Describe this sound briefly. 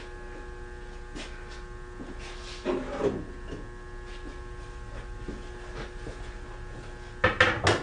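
A handful of sharp knocks and clanks from hand tools being handled at a bare 1956 Packard V8 engine block on an engine stand.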